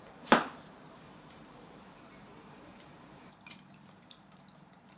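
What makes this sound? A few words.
frying pork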